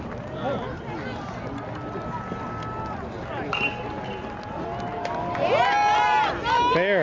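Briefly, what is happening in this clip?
Spectators' voices calling out at a baseball game.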